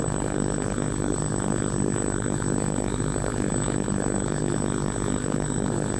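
Steady electrical hum and buzz with a thin, high-pitched whine above it, unchanging throughout: background noise from VHS tape playback and capture over a blank stretch of tape.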